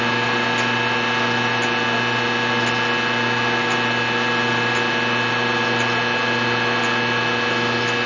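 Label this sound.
medical laser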